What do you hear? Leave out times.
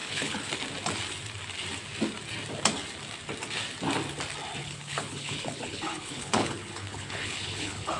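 Fried rice with egg and chili being stir-fried in a wok: a steady sizzle, with irregular scrapes and taps of a slotted spatula turning the rice against the pan.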